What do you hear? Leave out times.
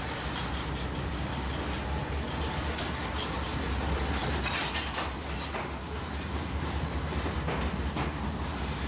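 Freight train rolling past at a steady pace: hopper cars and a boxcar clattering over the rail joints with some wheel squeal.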